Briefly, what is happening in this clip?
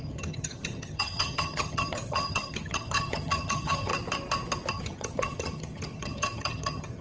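A metal utensil beating eggs in a bowl.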